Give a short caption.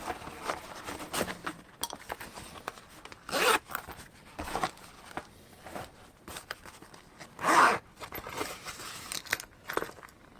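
Unpacking noises: irregular rustling and scraping as a cloth pipe pouch and its packaging are handled.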